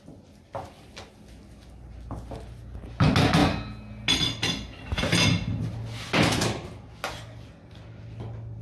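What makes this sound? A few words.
hand grater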